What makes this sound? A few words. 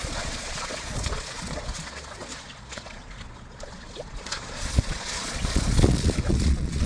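water splashing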